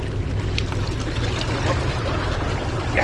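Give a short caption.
Steady low rumble of wind buffeting the microphone, over water washing against the rocks at the shoreline.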